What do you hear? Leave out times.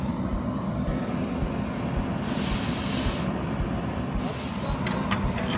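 A steady low roar throughout.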